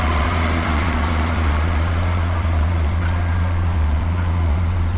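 Large diesel tractor engines running steadily, a deep constant hum with no revving.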